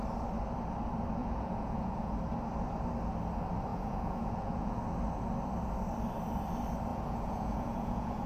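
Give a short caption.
Spray booth air moving with a steady, loud low drone.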